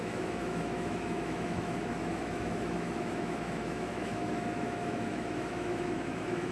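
Steady mechanical hum and hiss with a faint constant high whine.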